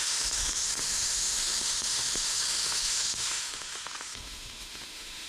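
Chicken breasts and bacon sizzling on a hot steel barbecue plate and mesh grill over coals: a steady hiss with scattered pops and crackles. The sizzle drops noticeably about three seconds in.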